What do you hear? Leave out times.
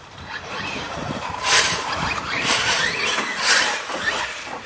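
Electric radio-controlled cars driving on an icy, snow-cleared track, their motors and tyres rising and falling in several bursts.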